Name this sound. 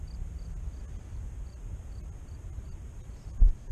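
insect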